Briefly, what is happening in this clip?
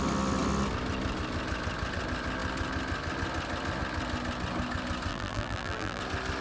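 Small engine of a Kawasaki K-767 backpack power sprayer running with a fast, even firing beat.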